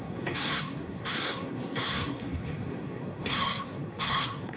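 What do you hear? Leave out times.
LEGO Mindstorms EV3 brick sounding its alarm buzz.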